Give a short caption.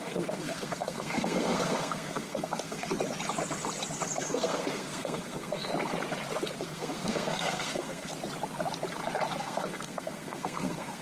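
Kayak paddle strokes in still floodwater: the blades dip and slosh, with water trickling and dripping off them, swelling now and then with a stronger stroke.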